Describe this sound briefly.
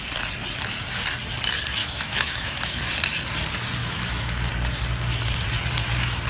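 Small roller skates on a dog's paws rolling over stone paving: a steady rolling rumble with many small clicks and clatters from the wheels.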